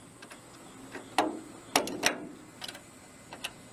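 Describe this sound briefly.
Tin snips cutting and trimming the thin aluminium gutter bottom for a downspout outlet.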